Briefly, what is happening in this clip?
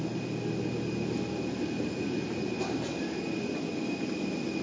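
Steady hum of jet aircraft engines or auxiliary power units running on the apron, with a thin high whine, muffled by the glass walls of the jet bridge.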